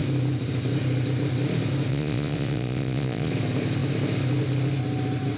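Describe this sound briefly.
Yamaha Vega ZR engine, bored to 200cc with a swapped Mio cylinder, running steadily.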